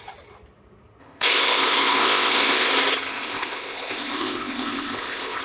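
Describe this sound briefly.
Handheld electric stick blender with a whisk attachment beating eggs in a bowl. The motor runs in bursts.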